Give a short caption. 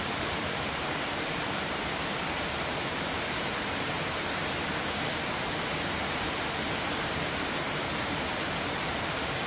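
Steady heavy rain: a dense, even hiss with no breaks or single drops standing out.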